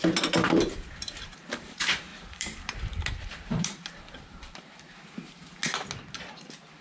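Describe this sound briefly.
Farrier's hoof rasp scraping across a horse's hoof in bursts of short strokes, mixed with clicks and scrapes of metal hand tools against the hoof and horseshoe.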